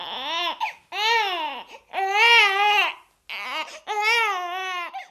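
Crying: a string of high-pitched, wailing sobs whose pitch rises and falls, with short breaks between them.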